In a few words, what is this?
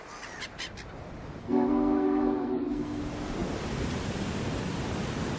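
ship horn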